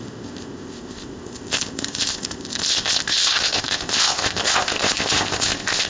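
Plastic foil wrapper of a Panini Contenders football card pack being torn open and crinkled in the hands. It starts about one and a half seconds in as irregular crackling and is loudest over the second half.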